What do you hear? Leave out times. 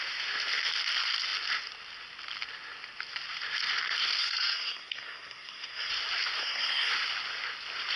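Dense bracken ferns and brush swishing and rustling against a walker's legs as he pushes slowly through thick cover.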